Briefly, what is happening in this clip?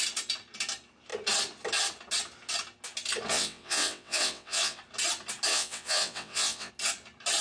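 Hand wrench working the bolts of a steel guard on a Brunswick A2 pinsetter.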